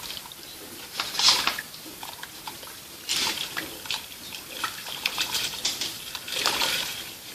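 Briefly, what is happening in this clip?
Wooden spoon stirring a big pot of hot milk and water while handfuls of berkoukes semolina pellets are sprinkled in: faint, irregular sloshing and trickling of the liquid.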